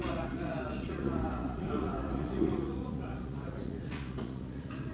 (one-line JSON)
{"title": "lisbon, av. da liberdade - bar, closing time", "date": "2010-07-01 23:50:00", "latitude": "38.72", "longitude": "-9.14", "altitude": "34", "timezone": "Europe/Lisbon"}